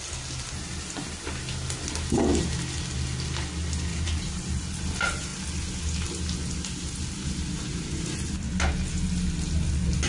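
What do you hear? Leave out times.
Minced garlic frying in hot oil and melting butter in a steel wok.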